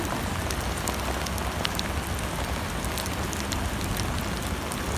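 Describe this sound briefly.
Steady rain falling.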